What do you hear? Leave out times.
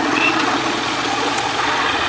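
Radio-controlled model Nashorn tank driving, with its motors and engine sound running.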